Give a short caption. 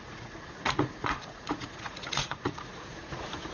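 Scattered sharp plastic clicks and clacks as the two halves of a Syma X8 Pro drone's plastic shell are pried apart, held together by locating dowels, with a small part falling out that is probably one of the dowels.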